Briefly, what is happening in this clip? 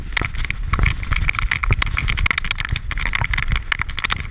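Mountain bike descending a rough, rocky forest trail, heard from a handlebar-mounted camera: continuous irregular rattling and clattering of the bike over rocks and roots, over a low rumble of wind on the microphone.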